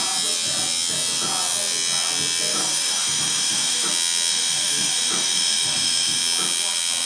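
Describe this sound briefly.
Electric tattoo machine running steadily with a high, even buzz while lining an outline.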